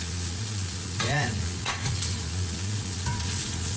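Mixed vegetables sizzling in hot oil in a nonstick pan as celery is scraped in from a plate with a spatula and stirred, over a steady low hum. About a second in, a short squealing scrape of the utensil, then a sharp clack just before two seconds.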